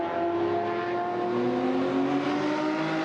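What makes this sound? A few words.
race car engine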